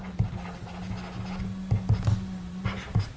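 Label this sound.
stylus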